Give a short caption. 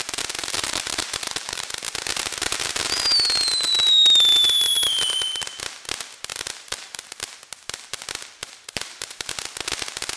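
Black Cat Neighbor Hater fireworks fountain burning.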